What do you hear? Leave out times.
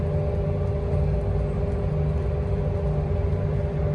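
Transit bus cruising at freeway speed, heard from inside the passenger cabin: a steady low rumble of engine and road noise with an even mid-pitched hum over it.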